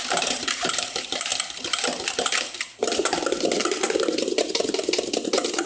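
Wire balloon whisk beating egg whites by hand in a stainless steel bowl: fast, continuous clicking and scraping of the wires against the metal. After a brief break about three seconds in, the whisking goes on duller and less clicky, the whites now whipped to a thick meringue foam.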